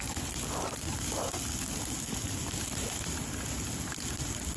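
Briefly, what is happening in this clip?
Small wood campfire crackling, with scattered sharp pops. Chopped vegetables are tipped from a cutting board into an oiled steel camp pan early on.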